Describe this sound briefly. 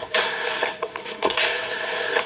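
Automatic Electric Monophone rotary dial being dialed.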